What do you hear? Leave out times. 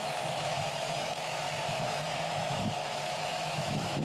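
Electric sheep shears running steadily, the handpiece's comb and cutter clipping wool from a sheep's belly.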